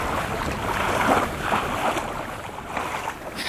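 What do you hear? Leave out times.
Water splashing and rushing against a kayak's hull at sea, with wind buffeting the microphone.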